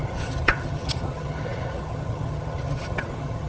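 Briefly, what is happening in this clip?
Light clicks, taps and scrapes of a table knife dipping into a bowl of melted chocolate and spreading it over candies on waxed paper, scattered irregularly over a faint steady hum.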